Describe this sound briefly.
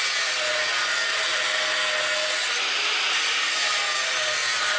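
Angle grinder with an abrasive cutting disc cutting through welded steel, a loud steady grinding hiss over a motor whine that wavers slightly in pitch as the disc bites.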